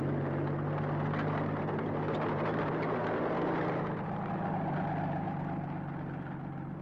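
The Mole, a tracked drilling vehicle, driving down a ramp out of its transporter pod: a steady low engine hum under a noisy rumble of machinery and tracks. A higher steady whine joins about halfway, and the sound cuts off just before the end.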